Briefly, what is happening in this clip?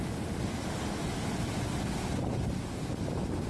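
Large ocean waves breaking and white water rushing up the beach: a steady rushing hiss.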